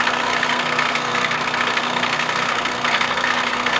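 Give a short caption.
Vertical milling machine running with a 3/4-inch end mill in the spindle.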